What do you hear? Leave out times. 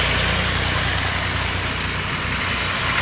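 Engines of vintage farm tractors passing one after another in a procession.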